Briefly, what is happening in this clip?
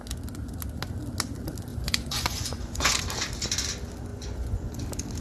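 Wood fire burning fiercely, crackling with frequent sharp pops over a steady low rumble.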